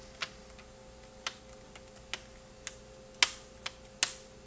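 Plastic screen bezel of a Clevo W650SR laptop being pressed back on, its clips snapping into place in a string of about nine sharp, irregular clicks, the loudest near the end.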